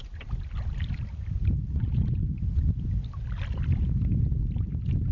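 Wind buffeting the microphone with a steady low rumble, over light splashing and dripping from kayak paddles dipping into calm lake water.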